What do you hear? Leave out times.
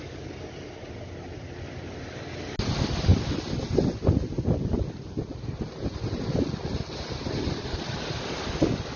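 Wind buffeting the microphone over the steady wash of surf on a beach.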